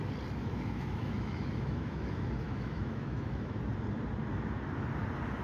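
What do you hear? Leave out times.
CSX freight train's tank cars and boxcars rolling across a steel girder railway bridge: a steady rumble and clatter of wheels on the rails.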